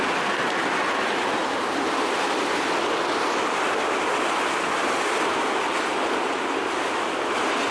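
Autorack freight cars rolling past: a steady rushing noise of steel wheels on the rails.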